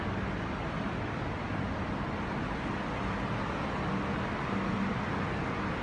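Steady street traffic noise, a continuous rush with a faint low hum.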